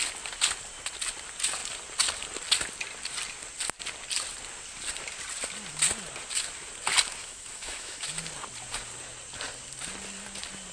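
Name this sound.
footsteps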